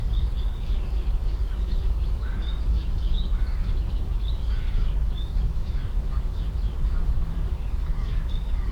Berlin, Tempelhofer Feld - former shooting range, ambience
10:00 Berlin, Tempelhofer Feld
Deutschland, 2 June 2020, 10:00